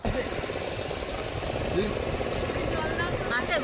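Boat engine running steadily with a fast even chug, starting abruptly about a quarter second in. A person's voice is heard briefly near the end.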